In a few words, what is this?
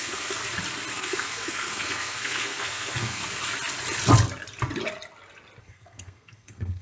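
water tap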